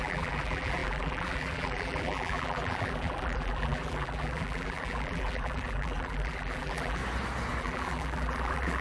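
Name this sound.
ambient noise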